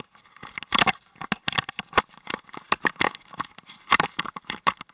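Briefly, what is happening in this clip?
Skis scraping and hissing through snow on a descent, with frequent sharp clicks and crackles, as heard from the skier's own camera.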